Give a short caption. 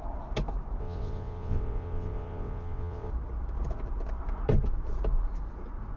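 Plastic door trim on a Jaguar XK8 being worked free by hand, with scattered clicks and knocks as the speaker grille and door-card clips come away.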